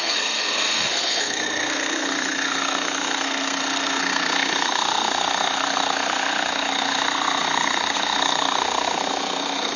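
DCK 11 kg demolition breaker hammer running, a rapid, even hammering that picks up about one and a half seconds in and is loudest through the middle.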